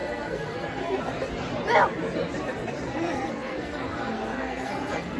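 Background chatter of many people talking in an indoor hall, a steady murmur of overlapping voices, with one short, louder voice rising in pitch about one and a half seconds in.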